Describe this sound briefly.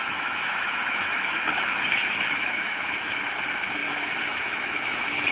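A John Deere 6830 tractor's six-cylinder engine runs steadily while driving a McHale Fusion 2 round baler at work. It is a continuous mechanical hum with a thin whine over it, growing slowly louder as the outfit passes.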